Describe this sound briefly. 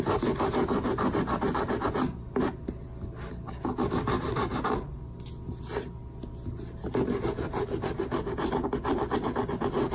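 Nail file rasping back and forth across nails in quick strokes, in several bouts with short pauses.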